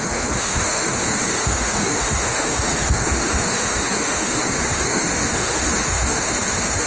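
Waterfall pouring, a steady, even rush of white water.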